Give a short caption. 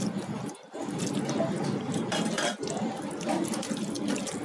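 Fish roe batter with chopped onion and chilli being squished and mixed by hand in a stainless steel bowl: wet squelching with irregular knocks and scrapes against the bowl.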